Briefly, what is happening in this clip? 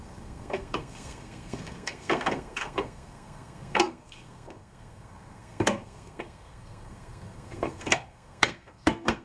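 Hand work on the plastic cowl and trim under a car's hood.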